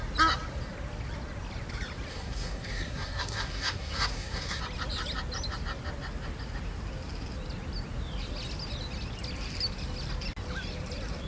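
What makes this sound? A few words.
bird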